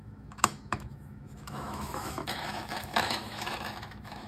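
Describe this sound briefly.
Links of a solid 14k gold anchor chain rattling and clinking as gloved hands handle it on a steel scale platter.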